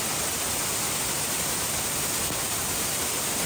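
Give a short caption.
Waterfall pouring over and splashing onto boulders, heard close up from within the falling water: a steady, even rush.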